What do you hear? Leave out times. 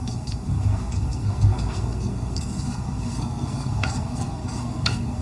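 Paintbrush scratching and dabbing paint on a plastic mixing palette.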